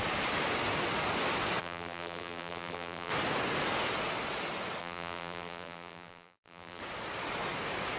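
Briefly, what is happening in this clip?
Ocean surf washing onto a sandy beach.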